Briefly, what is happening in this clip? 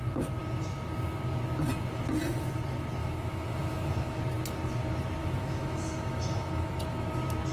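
Cleaver blade knocking on a wooden chopping board as red onion is minced.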